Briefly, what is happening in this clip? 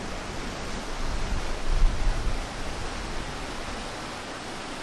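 Steady, even rushing hiss with low gusty rumbles of wind buffeting the microphone.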